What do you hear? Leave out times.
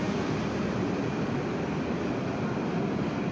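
Bangladesh Railway InterCity passenger coaches rolling past at steady speed: a continuous rumble and rattle of wheels on the track.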